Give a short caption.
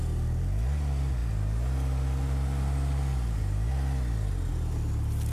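Snowmobile engine running under way, its pitch dipping and rising again several times as the throttle eases and opens.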